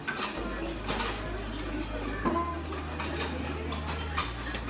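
Tableware clinking at a hot-pot meal: chopsticks and utensils knocking against plates, bowls and the pot in a run of sharp clicks.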